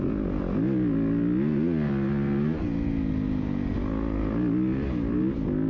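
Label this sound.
dirt bike engine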